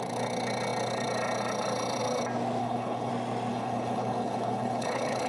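Central Machinery 4 in × 36 in belt / 6 in disc sander running with a steady motor hum while a wood block is sanded on the aluminum disc. The gritty sanding noise eases off about two seconds in and comes back about four and a half seconds in.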